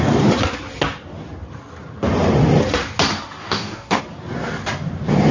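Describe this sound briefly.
Skateboard on a concrete floor: wheels rolling with a low rumble, broken by repeated sharp clacks and knocks from the tail popping and the board landing.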